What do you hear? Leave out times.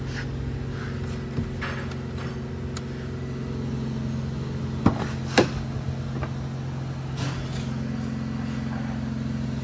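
Steady low machine hum of shop equipment, with a few sharp knocks.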